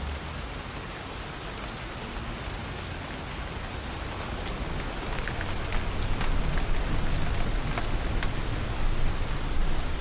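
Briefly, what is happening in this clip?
Rain falling on open water, a steady patter of drops hitting the surface.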